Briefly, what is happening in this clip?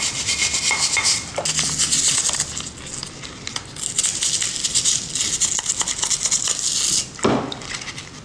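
A stiff brush scrubbing the cast-iron body of a Stanley block plane in a tub of soapy water, in quick back-and-forth strokes. The scrubbing comes in a series of stretches with short breaks between them.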